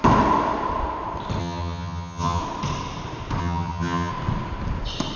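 Racquetball rally: a series of sharp smacks as the ball is struck by racquets and hits the court's walls and floor, about five hits with the loudest right at the start, each ringing in the enclosed court.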